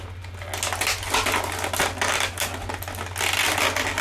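Clear plastic blister tray crinkling and clicking as an action figure is worked loose from it, with a few sharper snaps, the loudest about one and a half seconds in and at the end.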